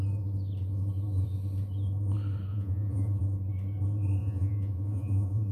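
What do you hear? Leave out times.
2 kW Chinese diesel air heater running: a steady low hum from its fan and burner, with a faint constant whine above it.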